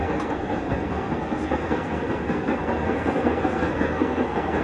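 Vintage New York City subway train in motion, heard from inside a car: a steady, loud noise of wheels running on the rails that does not let up.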